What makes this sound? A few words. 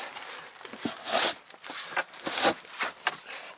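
boat floor panels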